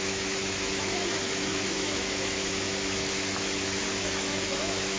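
Steady mechanical hum of workshop machinery: a constant low drone of a few fixed tones under an even hiss, holding level throughout.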